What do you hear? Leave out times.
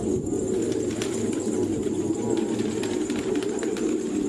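A flock of fancy pigeons cooing all together in a dense, continuous low murmur.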